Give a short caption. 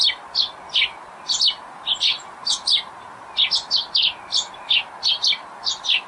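Eurasian tree sparrow calling.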